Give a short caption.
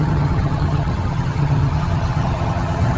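1977 American LaFrance Century Series fire engine idling steadily.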